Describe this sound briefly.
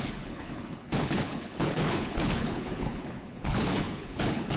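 Aerial firework shells bursting in quick succession.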